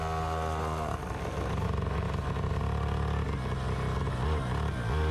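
Small two-stroke engine on a motorized drag bicycle running through an aftermarket racing exhaust, its note changing about a second in.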